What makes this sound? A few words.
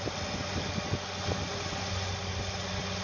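diesel engine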